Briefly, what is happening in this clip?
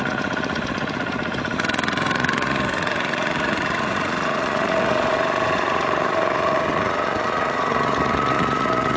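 Single-cylinder Kubota diesel engine of a two-wheel walking tractor running hard under load, its wheels churning through deep mud. The engine note changes abruptly several times.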